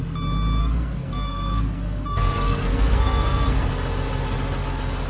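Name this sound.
tow truck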